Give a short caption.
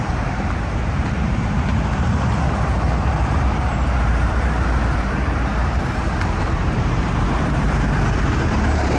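Road traffic: a steady hum of passing vehicles.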